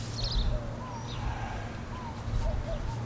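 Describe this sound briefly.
Birds chirping.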